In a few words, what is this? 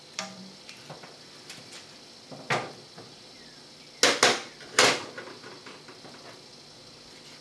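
hammer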